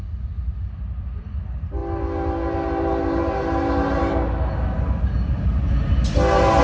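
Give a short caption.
Norfolk Southern freight diesel locomotive's horn sounding the grade-crossing signal.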